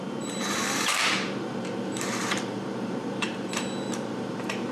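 Cordless drill-driver running a bolt down into an aluminium water pump housing in one short burst about a second in, followed by a few light clicks of tools being handled.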